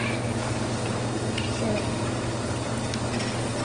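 A steady low hum with a short, high, wavering call near the start, and faint hoof steps in soft arena footing.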